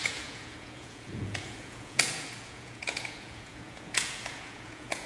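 Irregular sharp taps and clicks, about nine in all, over a low steady hum.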